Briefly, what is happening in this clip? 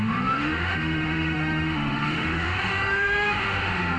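Suzuki GSX-R600 K4 inline-four engine through an aftermarket Werx exhaust, heard from an onboard camera at track speed.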